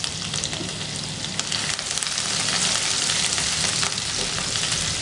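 Chopped garlic and ginger sizzling in hot oil in a nonstick frying pan, a steady hiss full of small crackles, stirred with a silicone spatula. The sizzle grows a little louder toward the middle.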